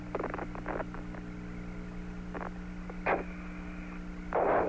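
Steady hum of the Apollo 17 lunar-surface radio link, broken by a few short bursts of static, the loudest a little before the end.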